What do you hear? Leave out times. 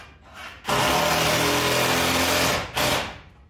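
Power drill running.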